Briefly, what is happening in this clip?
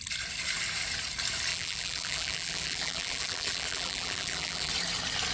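Dirty waste water from a cleaning machine's drain hose pouring into a ground-level cleanout pipe.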